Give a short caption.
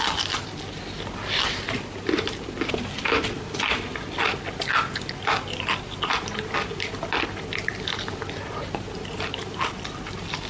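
Close-miked eating: chewing with crunchy bites, in irregular runs of sharp crackles and mouth clicks.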